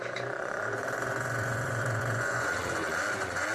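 Scooter engine running and revving, its pitch rising and falling a few times.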